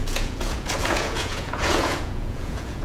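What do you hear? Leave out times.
Brown paper bag rustling and crinkling in irregular bursts as hands rummage in it and pull out ingredient packets.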